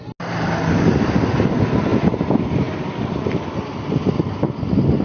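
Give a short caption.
An emergency-vehicle siren wailing, its pitch slowly rising and falling.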